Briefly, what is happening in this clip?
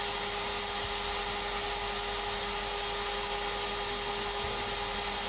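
Variac-controlled electric drill spinning a small generator up to speed.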